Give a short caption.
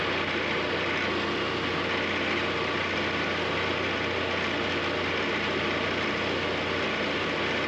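John Deere 650J dozer's diesel engine running steadily while it drives the 4000S winch, wire rope spooling onto the drum under tension.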